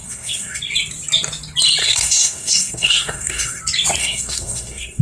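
Handling noise from a phone: scattered short clicks and rustles, with brief high squeak-like sounds mixed in.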